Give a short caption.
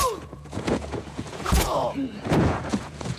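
Men crying out and grunting in pain, with several heavy thuds as bodies hit the forest floor.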